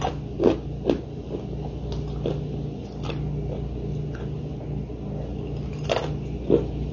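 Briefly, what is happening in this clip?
Close-miked mouth sounds of a person chewing food: irregular sharp clicks and wet smacks, a few at a time, with pauses between, over a steady low hum.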